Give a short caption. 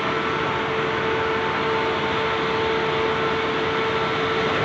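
Heavy demolition machinery running steadily, with the high-reach excavator among it: a constant whine held at one pitch over an even rushing machine noise, with no distinct crashes.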